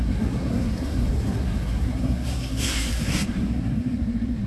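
Diesel locomotive running with a steady low rumble and hum. About two and a half seconds in comes a hiss of compressed air lasting about a second.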